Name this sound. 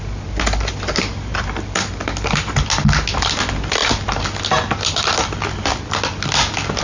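anti-static bag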